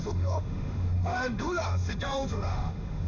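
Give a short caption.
A man talking inside a vehicle, with a steady low engine and road rumble running underneath the voice.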